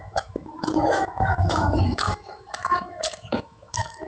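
A person chewing a mouthful of rice and curry eaten by hand, with many short, sharp mouth clicks and smacks.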